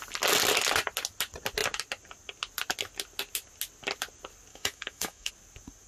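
Thin plastic packaging bag crinkling as the squishy inside is squeezed and taken out. A loud crinkle comes in the first second, then scattered sharp crackles that thin out.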